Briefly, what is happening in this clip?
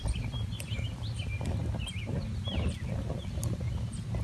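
Charcoal briquettes and their paper bag burning in a small kettle grill, crackling with scattered small pops over a steady low rumble. Birds chirp throughout.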